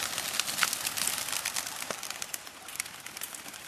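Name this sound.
pigeon wings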